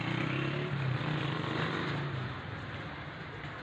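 Street traffic noise with vehicle engines, motorcycles among them, running steadily, easing a little after about two and a half seconds.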